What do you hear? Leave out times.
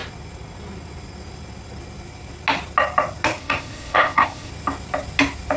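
Wooden spatula stirring minced garlic in oil in a nonstick frying pan, knocking and scraping against the pan.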